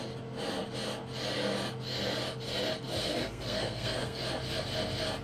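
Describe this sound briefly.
Turning tool cutting a small spindle of pale wood on a running wood lathe.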